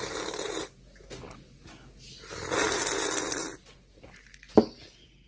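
Two long, rasping snore-like breaths about two and a half seconds apart, then a single sharp tap near the end.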